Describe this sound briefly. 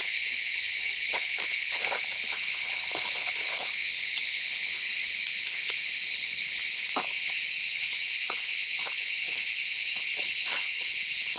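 Steady chorus of night insects, a continuous high-pitched buzzing, with scattered sharp clicks and knocks on top.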